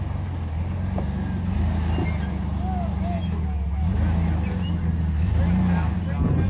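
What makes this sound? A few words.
jeep engine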